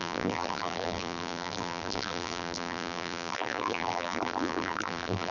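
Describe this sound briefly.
Kayak paddle strokes in calm water.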